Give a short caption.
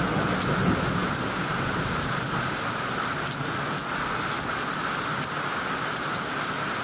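Heavy rain pouring steadily onto tree leaves and a tiled roof.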